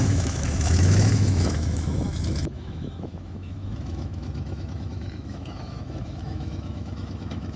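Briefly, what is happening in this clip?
Off-road Jeep engines working under load on rocks.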